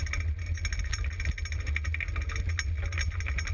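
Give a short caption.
Steady wind rush on a rig-mounted camera's microphone, with the rattle and rumble of a dryland dog-sled rig rolling fast over a dirt trail.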